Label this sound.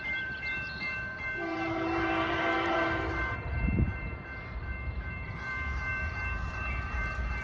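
train horn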